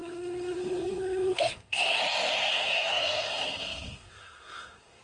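A child's voice making a car-engine noise, one hum slowly rising in pitch for about two seconds, then a sudden sharp hit and a hissing crash noise that fades over about two seconds, the sounds of a staged toy-car crash.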